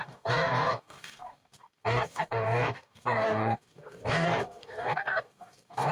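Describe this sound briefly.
A flock of domestic geese and chickens calling.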